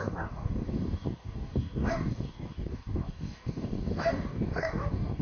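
Short, sharp barks, four of them: three about two seconds apart, the last two close together, over a steady low rumble. They come from a shih tzu and a pet parrot that mimics a dog's bark.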